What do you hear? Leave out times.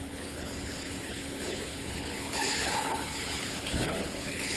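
Steady running din of 1/10-scale electric Traxxas Slash RC trucks racing on an indoor dirt track, under a constant low hum.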